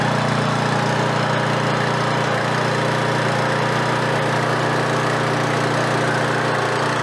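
Troy-Bilt 2700 PSI gas pressure washer running at a steady, unchanging speed, its freshly replaced pump under pressure for a leak test.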